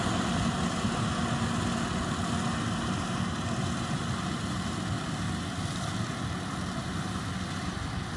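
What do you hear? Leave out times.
Kukje KC100 six-row rice combine harvester running as it cuts and threshes ripe rice: a steady engine and machinery drone with a constant hum.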